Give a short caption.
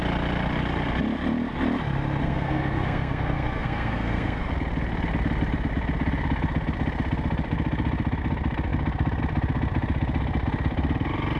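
Yamaha YZ450F's single-cylinder four-stroke engine running as the dirt bike is ridden along a trail, its revs rising and falling again and again with the throttle and gear changes.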